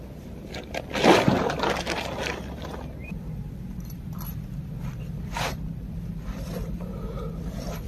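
Scraping and rustling of tent fabric and gear being handled while a tent is laid out and pegged, loudest about a second in, with single sharp sounds at the start and about five seconds in.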